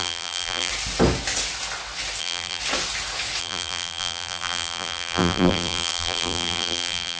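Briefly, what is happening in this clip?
Pan-fried sea bass fillets sizzling steadily in a frying pan, with a few short knocks and clatters of pans and utensils.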